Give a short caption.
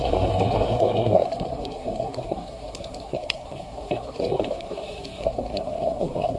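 Underwater ambience heard through a camera housing: a steady muffled rumble.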